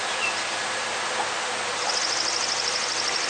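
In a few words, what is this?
ambience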